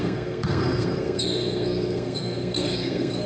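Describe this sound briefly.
Basketballs bouncing on the court floor during a warm-up.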